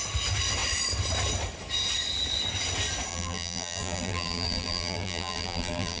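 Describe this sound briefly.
Steel wheels of a passenger train squealing in several high-pitched tones as it moves slowly through station pointwork.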